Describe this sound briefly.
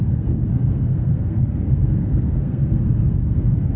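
Cabin noise of a Boeing 737 airliner climbing just after takeoff: the jet engines and rushing air make a steady, loud low rumble.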